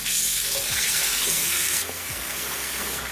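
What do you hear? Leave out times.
Cold tap water running into a stainless steel bowl of raw chicken drumsticks as a hand rubs and rinses them.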